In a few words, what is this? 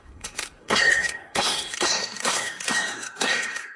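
gunshots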